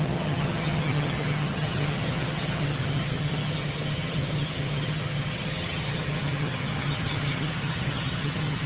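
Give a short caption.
Steady chorus of insects: several high-pitched trills held at an even pitch, over a low, steady hum.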